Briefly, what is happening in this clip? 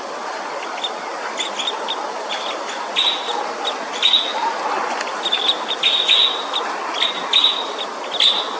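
Crossbill calling.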